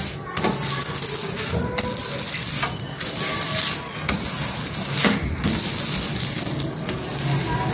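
Spinach paratha sizzling on a hot non-stick tawa while a steel spatula presses it all over to make it puff, with a number of short scrapes and taps of the spatula on the pan.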